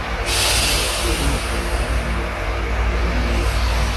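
A man breathing during slow step-up exercise, one long breath of about three seconds starting about half a second in, over a low steady hum.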